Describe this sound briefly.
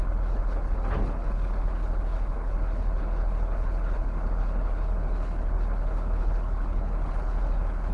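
Scania K124 360 bus's straight-six diesel engine idling steadily, heard from the driver's cab while the bus stands still.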